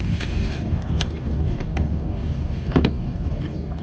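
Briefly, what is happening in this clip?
Wind rumbling on the microphone over open water, with a few sharp clicks and knocks as a small grouper is handled and unhooked on a plastic kayak deck.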